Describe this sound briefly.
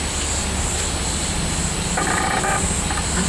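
Minmin cicadas (Hyalessa maculaticollis) singing.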